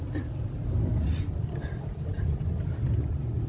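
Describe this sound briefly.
High-pressure car-wash wand spraying water onto the car, heard from inside the cabin as a steady low rumbling hiss of water drumming on the body and glass.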